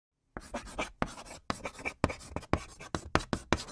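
Chalk writing on a blackboard: a quick, irregular run of short scratching strokes, about four or five a second, starting about half a second in.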